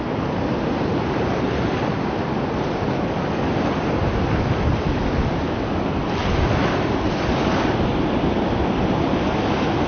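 Sea surf washing against the shore, with wind blowing over the microphone; a wave washes in more strongly about six and a half seconds in.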